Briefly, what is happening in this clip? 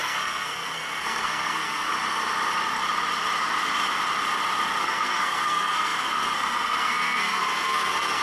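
Go-kart engine running continuously, its note rising and falling as the kart speeds up and slows.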